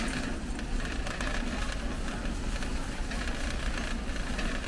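Steady low rumble and hum of a warehouse store's interior, with faint scattered clicks and clatter.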